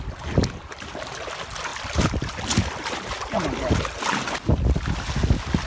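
Water splashing irregularly as a hooked tiger shark thrashes at the surface against the side of a boat, with wind buffeting the microphone.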